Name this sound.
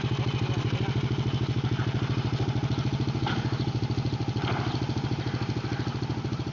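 motorcycle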